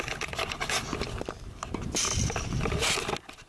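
Camera handling noise: irregular clicks, knocks and rustling as the camera is moved and tilted about, with a short falling sweep at the very start.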